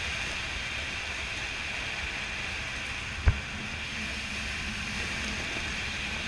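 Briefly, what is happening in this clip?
Steady wind noise on a helmet camera's microphone from airflow during a parachute descent under an open canopy, with a low rumble.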